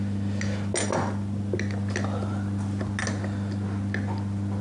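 Metal clicks and clinks of a Stanley No. 60 1/2 low-angle block plane's lever cap being worked loose and pulled off its blade, a sharp pair loudest about a second in and lighter clicks after, over a steady low electrical hum.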